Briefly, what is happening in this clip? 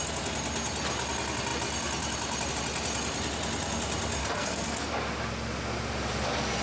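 Excavator-mounted hydraulic breaker hammering rapidly and steadily, breaking up the stone and concrete of an old bridge.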